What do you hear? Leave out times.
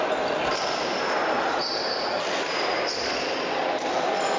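Badminton play in a sports hall: sharp racket strikes on a shuttlecock and short high squeaks of shoes on the court floor, over a steady din of voices echoing in the hall.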